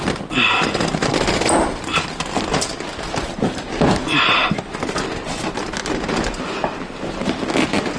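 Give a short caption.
Hands working inside the fabric hull of a hybrid inflatable kayak: the deck fabric rustling and crinkling, with many irregular small clicks and knocks from parts being fitted.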